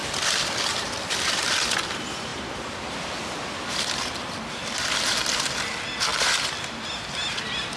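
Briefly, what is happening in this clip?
Dry fallen leaves crackling and rustling in several short bursts as a macaque rummages through them.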